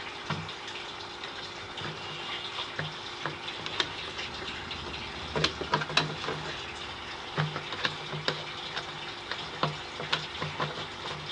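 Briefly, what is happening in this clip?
A plastic tank connector being fitted through the wall of a plastic drum by hand, its lock nut handled and threaded on: scattered clicks, knocks and scrapes of plastic on plastic, over a steady rush like running water.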